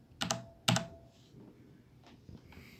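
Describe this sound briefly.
Corsair K68 mechanical keyboard with linear Cherry MX Red switches being typed on.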